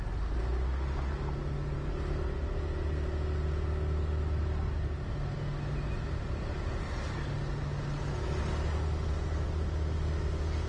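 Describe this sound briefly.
A motorbike's engine running while it rides through town traffic, with steady road and traffic noise.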